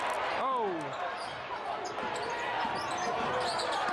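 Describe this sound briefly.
Basketball game in a large gym: a ball bouncing on the hardwood court amid the crowd's steady voices and shouts.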